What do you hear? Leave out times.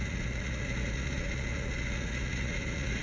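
Steady low hum in a car cabin.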